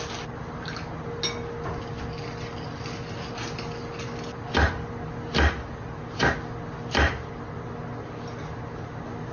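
Four sharp chops of a knife on a wooden cutting board, a little under a second apart, about halfway through, over a faint steady hum; slicing chillies.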